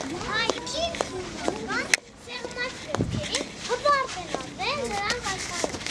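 High-pitched children's voices calling and chattering, with scattered sharp clicks and one loud click about one and a half seconds in.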